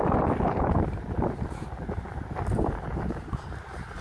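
Wind buffeting the microphone: a low rumbling noise that rises and falls in gusts.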